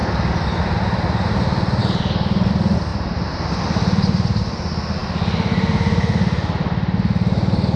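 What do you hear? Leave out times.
Go-kart engine running hard during a lap, heard from an onboard camera, its level rising and falling repeatedly, with a few brief high squeals.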